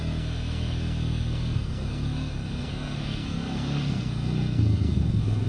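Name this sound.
ATV engine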